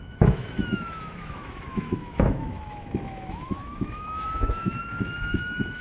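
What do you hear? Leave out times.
A wailing siren.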